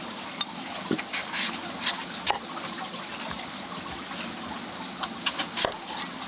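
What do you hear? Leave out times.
Large kitchen knife cutting through firm green fruit, with repeated sharp clicks of the blade on a wooden chopping board, over a steady background rush.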